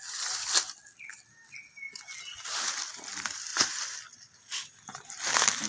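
Footsteps crunching and rustling through dry bamboo leaf litter, in irregular crackling bursts.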